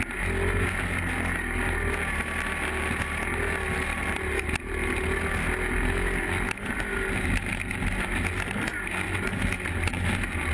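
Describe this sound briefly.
Small single-cylinder four-stroke engines of 50cc Honda dirt bikes (an XR50R and a CRF50) running on a trail ride, their pitch rising and falling with the throttle.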